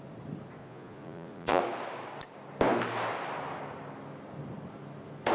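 Three pistol shots from a Glock firing .357 SIG through a conversion barrel: two about a second apart, then a third nearly three seconds later, each with a long echoing tail. A short light click sounds between the first two shots.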